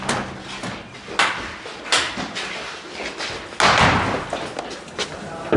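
A barred metal cell gate being handled: a few scattered knocks, then a loud slam about three and a half seconds in that rings on briefly. A low steady drone fades out about half a second in.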